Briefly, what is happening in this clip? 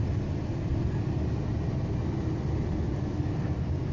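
Metro Transit light-rail car running along the track, heard from inside the car: a steady low rumble of wheels and running gear at an even level.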